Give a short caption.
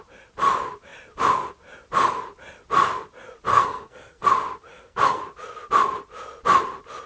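Powerful, forceful breathing through an O-shaped mouth in a kundalini yoga kriya, each breath pushed from the navel.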